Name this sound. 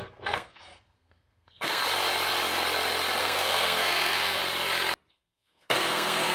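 reciprocating saw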